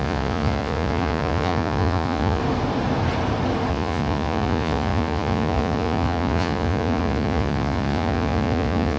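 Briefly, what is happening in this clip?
Automatic gantry car wash machine running, a steady loud mechanical whir with a constant hum.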